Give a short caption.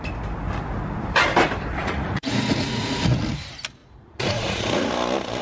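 A few short sharp sounds.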